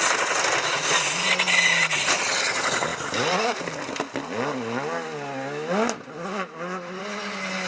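Rally2 cars, Škoda Fabia and Citroën C3, driven flat out on a gravel stage one after another. The engines rev hard, with pitch swinging quickly up and down through gear changes and lifts, over the sound of tyres working on loose gravel and mud. There is a single sharp crack about five and a half seconds in.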